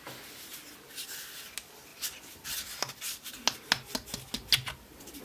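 Sharp wooden clicks and knocks with some rubbing as the front wooden horn of an old wooden hand plane is twisted and worked loose from its socket in the plane body. The clicks come in a quick irregular cluster between about one and a half and four and a half seconds in.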